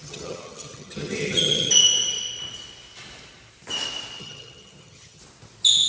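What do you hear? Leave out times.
Badminton rally: rackets striking a shuttlecock in a series of sharp hits, with sports shoes squeaking on the wooden hall floor and echoing in the large hall.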